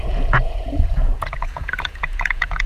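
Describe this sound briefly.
Water splashing and sloshing in quick, irregular bursts over a steady low rumble.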